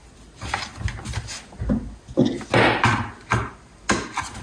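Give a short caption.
Scattered light clicks and knocks from a Stihl 026 chainsaw's plastic top cover being pressed into place and its fastener turned with a screwdriver.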